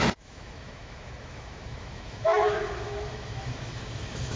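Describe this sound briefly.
Several train horn toots from approaching locomotives.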